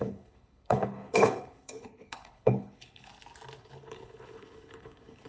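A few knocks and clinks of mugs and a steel saucepan, then, from about two and a half seconds in, hot milky chai poured steadily from the steel saucepan through a tea strainer into a mug.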